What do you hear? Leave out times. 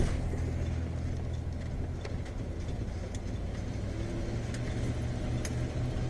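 Cab noise of a 1991 Tioga Class C motorhome under way: a steady drone of engine and road noise, strongest in the low end.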